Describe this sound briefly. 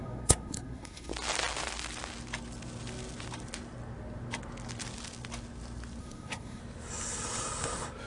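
Tobacco pipe being lit.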